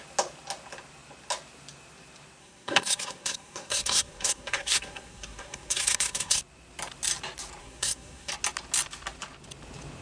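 Sharp clicks and small metal clatter from a hand screwdriver tightening the mounting screws of Grover locking tuners on an electric guitar headstock, coming in several irregular bursts.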